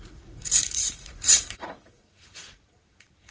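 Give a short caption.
Hand-tool and parts handling on the engine's water-pump bolts.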